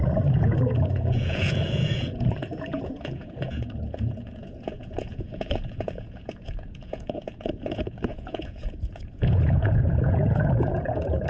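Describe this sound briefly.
Scuba diver breathing through a regulator underwater.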